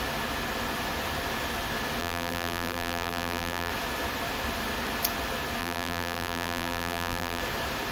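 Steady mechanical hum and hiss, like a ventilation fan or air handler running, with a faint constant whine over it. A single short click comes about five seconds in.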